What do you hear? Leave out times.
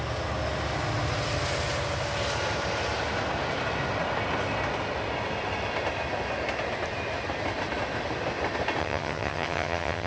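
Freight train of tank cars rolling steadily past, steel wheels clacking over the rail joints in a continuous run of clicks over a rumble.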